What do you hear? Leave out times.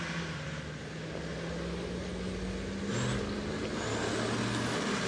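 Off-road competition buggy's engine running hard, its pitch climbing in several stretches, each one broken off before the next begins.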